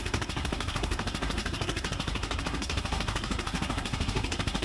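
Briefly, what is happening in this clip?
Fishing boat's inboard engine running steadily under way, a loud, fast, even knocking beat that does not let up.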